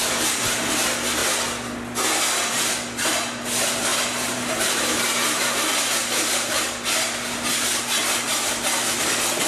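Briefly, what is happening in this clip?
Continuous scratchy scraping and rubbing with many small clicks, over a steady low electrical hum.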